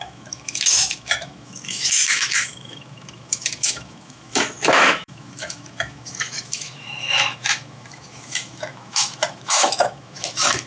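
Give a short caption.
Small metal tools clicking and clinking against a circuit board while a transistor is desoldered and pulled out, about a dozen sharp clicks at uneven intervals.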